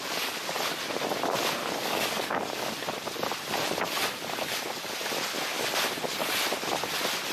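Water rushing and splashing along the hull of a Lancer 25 sailboat under sail, in uneven surges, mixed with wind buffeting the microphone.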